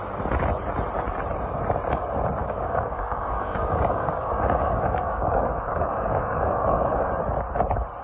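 Wind buffeting the microphone on a moving motor scooter, with the scooter's engine and road noise running steadily underneath.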